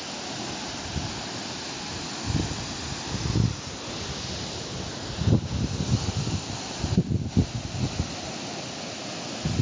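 Tall waterfall pouring into its plunge pool: a steady, loud rush of falling water. Low buffets of wind on the microphone come now and then in the second half.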